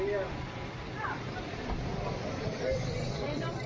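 Busy street ambience: traffic and minivans running nearby, with people talking around.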